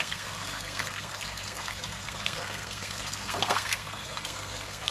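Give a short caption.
Steady trickle of water running into a fish pond over a low steady hum.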